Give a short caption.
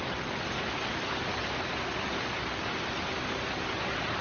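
Single-engine Cessna 172 in flight: the engine and propeller run steadily under a constant rush of airflow noise, with no change in power.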